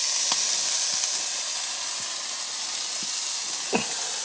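Minced beef sizzling steadily in a frying pan on a camping gas stove as its water content cooks out, before it browns. A single knock comes about four seconds in.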